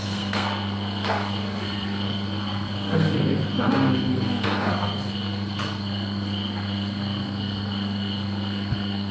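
A cricket chirping in an even, unbroken pulse. Several short scratching strokes of a marker pen writing on a whiteboard sound over it in the first half. A low electrical hum runs underneath.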